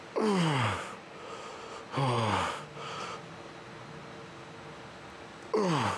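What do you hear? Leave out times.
A man's loud groans of effort from a set of leg extensions.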